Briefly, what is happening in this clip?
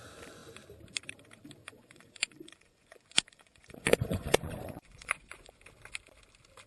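A scuba diver breathing through a regulator underwater.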